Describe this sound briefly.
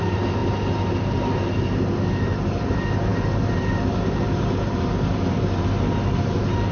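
Mercedes-Benz MB-trac 1300 tractor's six-cylinder turbo diesel running at steady road speed, heard from inside the cab.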